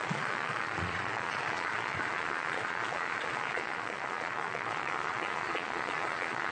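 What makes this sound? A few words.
applause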